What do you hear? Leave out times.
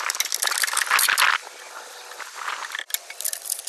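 Metal can of polyurethane wood stain being handled and worked open.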